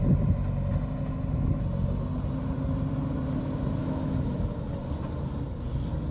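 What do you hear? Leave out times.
Diesel engines of a JCB backhoe loader and a lorry running steadily.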